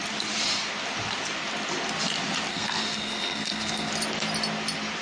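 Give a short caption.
A hand mixing rice and chicken curry on a steel plate, making scattered small clicks and soft squishes.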